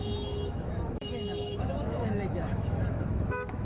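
A vehicle horn honks twice, a steady long blast and then a shorter one, over the hubbub of a busy street market.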